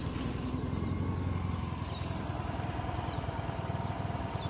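Motorcycle engine running steadily with an even, fast low putter, heard from the rider's seat.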